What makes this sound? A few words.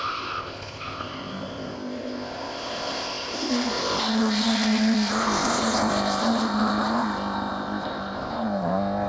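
car engine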